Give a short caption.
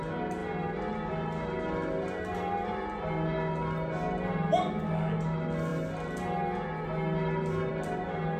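A heavy ring of six church bells, cast by John Taylor & Co in 1925 with a tenor of about 19 cwt in E-flat, being rung in changes, heard from the ringing chamber below the bells. The bells strike in an even, unbroken sequence.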